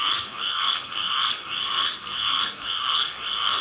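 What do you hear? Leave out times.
A chorus of many frogs calling at once at night, a dense, unbroken run of rapid repeated calls, with a steady high-pitched tone above it.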